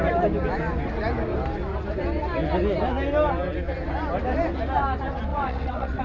Cochin, river road, Fishmarket
India, Kerala, Cochin, fish